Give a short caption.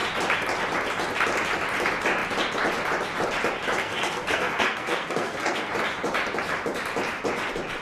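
Audience applauding: dense clapping that starts suddenly and holds steady.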